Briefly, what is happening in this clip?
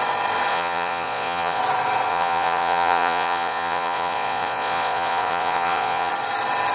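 Gemstone cutting machine running steadily with a motor whine while an agate stone on a dop stick is pressed against its small spinning wheel, the stone rasping on the wheel.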